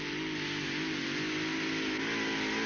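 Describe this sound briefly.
Arias V8 engine of a pulling tractor running flat out under load as it drags the sled down the track, a steady, slightly wavering drone that grows gradually louder.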